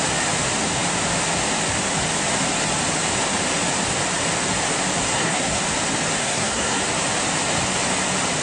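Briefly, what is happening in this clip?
A creek in flood, brown water rushing over rocks in whitewater rapids: a loud, steady rush of water that does not let up.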